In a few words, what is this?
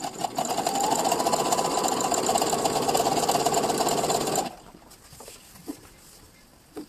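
sewing machine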